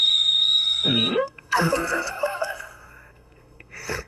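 A steady high whistle-like tone for about the first second, then a person giggling in short bursts, and a brief breathy puff near the end.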